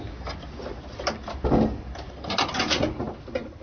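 Metal brake pipes being bent and pulled free by hand, giving irregular clicks, knocks and scrapes that cluster more thickly in the second half. A short laugh comes near the end.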